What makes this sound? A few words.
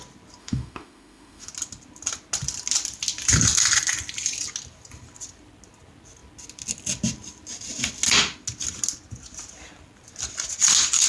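knife chopping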